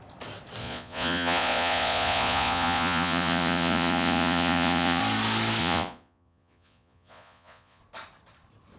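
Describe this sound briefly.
Cordless drill driving a screw down through a rough-cut timber floorboard: a couple of short trigger blips.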